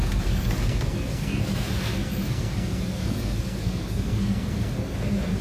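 Steady low drone of a cargo ship's engine heard on board, under a rushing haze of wind and sea noise.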